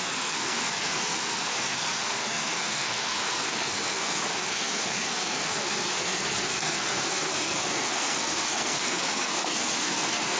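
Small waterfall and its stream rushing steadily over rocks, getting a little louder toward the end as it draws closer.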